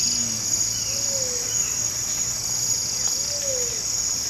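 Tropical rainforest ambience: a steady, high-pitched insect chorus, with faint low whistled notes that rise and fall, repeating about once a second.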